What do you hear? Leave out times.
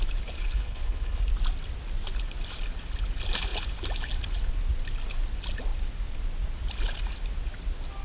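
A small hooked fish splashing and thrashing at the surface in short irregular bursts as it is reeled in beside the boat, over a steady low rumble.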